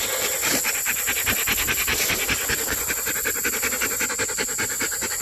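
A dog panting hard, a quick steady run of breaths that grows a little louder in the middle and fades near the end.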